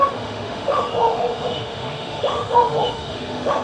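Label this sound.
dog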